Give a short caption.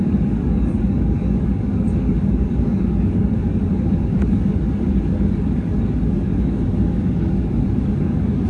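Steady low rumble inside the cabin of a Boeing 737-800 while it taxis, its CFM56 turbofan engines running at taxi power.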